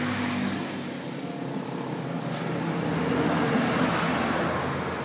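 Road traffic: a motor vehicle passes, its noise swelling to its loudest about three and a half seconds in, over a steady engine hum.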